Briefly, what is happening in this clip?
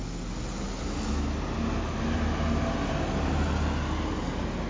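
A motor vehicle passing by.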